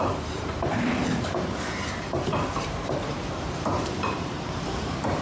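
A large fish knife knocking and scraping on an Asian sea bass and a wooden chopping block. The knocks come at irregular intervals, about a dozen of them, some followed by short scrapes.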